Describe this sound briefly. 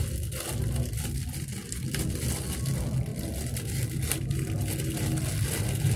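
Thin clear plastic packaging bag crinkling as it is handled and pulled open by hand.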